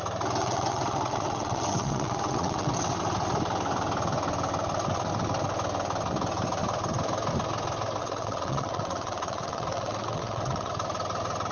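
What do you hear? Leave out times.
An engine running steadily.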